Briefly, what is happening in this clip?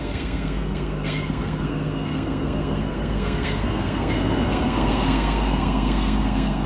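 NSW TrainLink XPT diesel passenger train moving slowly past, with wheels squealing and clicking on the rails.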